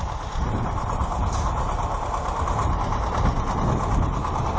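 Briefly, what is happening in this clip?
Władimirec T-25 tractor's two-cylinder air-cooled diesel running as it drives up towing a star-wheel hay rake.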